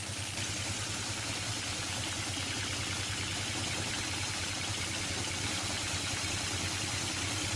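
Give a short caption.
Teletype ASR 33 printing received text at 110 baud.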